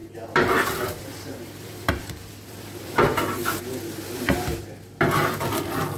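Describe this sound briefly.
Metal spatula scraping baked zucchini slices off a parchment-lined baking tray and setting them on a plate: four separate scrapes with sudden starts, with a few light clicks of metal against the tray and plate in between.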